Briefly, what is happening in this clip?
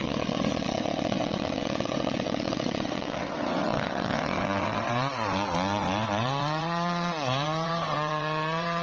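Stihl two-stroke chainsaw cutting into a thick rain tree trunk at full throttle.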